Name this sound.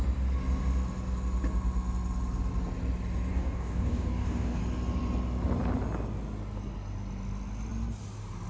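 dump truck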